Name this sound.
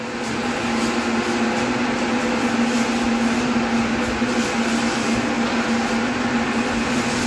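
machinery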